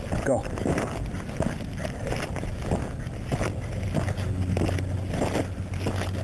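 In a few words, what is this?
footsteps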